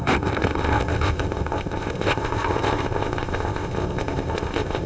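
A drill squad moving in unison, with one sharp crack from the squad's movement about a third of a second in, followed by the soft rustle and shuffle of many people holding and shifting position, with some wind on the microphone.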